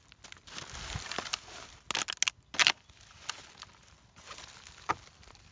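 Dry leaves, twigs and plastic litter rustling and crackling under shoes and hands, with a cluster of sharp crinkles and snaps about one and a half to two and a half seconds in.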